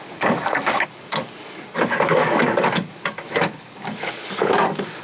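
Hands working electrical cables at a terminal panel. The cables rub and scrape as they are pulled through, and a metal hex key taps and clicks on the terminal lugs, with a couple of sharper clicks near the end.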